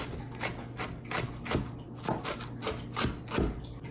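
Chef's knife chopping shredded cabbage into fine bits on a plastic cutting board: quick, slightly uneven strikes at about three to four a second, with a sharper knock near the end.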